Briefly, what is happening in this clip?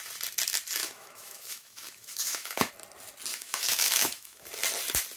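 Plastic bubble wrap crinkling and rustling as it is handled and peeled off a stack of comic books, with four sharp snaps along the way.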